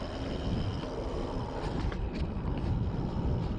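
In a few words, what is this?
wind noise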